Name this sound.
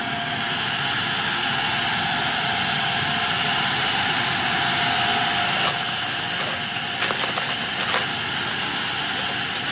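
vacuum cleaner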